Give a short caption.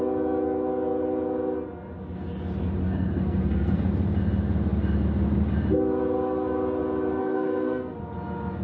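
Norfolk Southern diesel locomotive sounding its horn for a grade crossing in the long, long, short, long pattern as it approaches, its engine rumble growing louder between the blasts.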